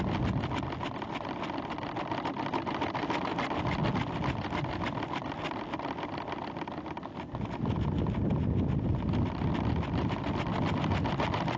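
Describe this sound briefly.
Wind buffeting the microphone of a camera hanging under a climbing weather balloon: a steady, rumbling rush.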